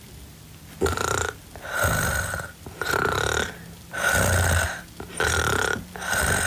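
A person imitating snoring for a sleeping puppet: six drawn-out snores, each under a second, about a second apart.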